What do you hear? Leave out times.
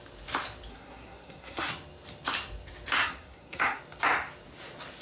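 Kitchen knife chopping an orange bell pepper on a wooden cutting board.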